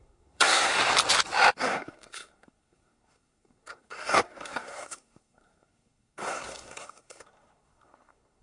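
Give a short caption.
Snow shovel scraping and pushing through snow in a few long strokes.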